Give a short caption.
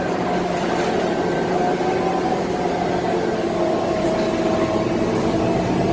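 Cabin sound of a Scania K320 articulated city bus under way: a steady engine and drivetrain drone with a whine that drifts slightly in pitch, over road noise.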